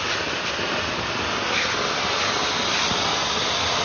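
Large ground fountain firework (flower pot) spraying a tall column of sparks, giving a steady rushing hiss.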